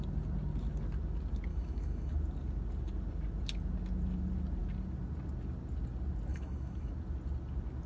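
People chewing mouthfuls of steak burger, with a few faint wet mouth clicks scattered through, over a steady low rumble of the car cabin.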